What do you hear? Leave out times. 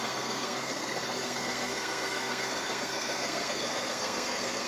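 John Deere 9470RX four-track tractor's diesel engine idling steadily, a constant running sound with a steady whine on top.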